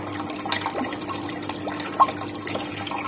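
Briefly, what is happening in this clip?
Water running and trickling steadily in a fish pond, with many small drips and splashes and a steady hum underneath.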